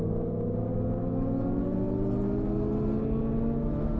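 Sport motorcycle engine pulling hard under acceleration, its pitch climbing steadily, dropping at an upshift about three and a half seconds in, then climbing again.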